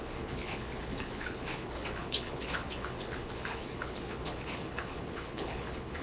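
Two opossums licking and smacking, faint irregular wet clicks, with one sharper click about two seconds in.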